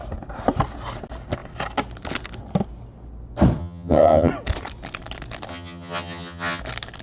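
A trading-card box and its foil-wrapped pack being handled and torn open: irregular crinkling and crackling of the wrapper with light clicks and taps. There is a louder knock about three and a half seconds in, followed at once by a brief pitched sound.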